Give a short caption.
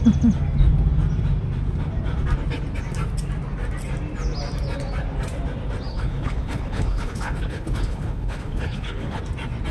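German Shepherd dog panting.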